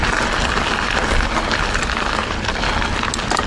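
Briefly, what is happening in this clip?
Santa Cruz Bronson mountain bike rolling along a dirt trail: a steady rush of tyre noise over a low wind rumble on the microphone, with scattered sharp clicks and ticks from the trail surface and the bike.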